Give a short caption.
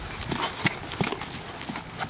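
Hoofbeats of a ridden grey horse moving across a sand arena.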